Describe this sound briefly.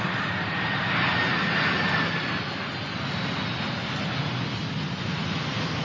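Air Force One, a Boeing 747 (VC-25A), touching down on a runway.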